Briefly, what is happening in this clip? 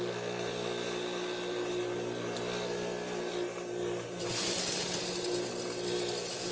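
Juki industrial sewing machine.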